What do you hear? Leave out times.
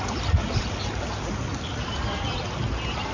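Water trickling and splashing.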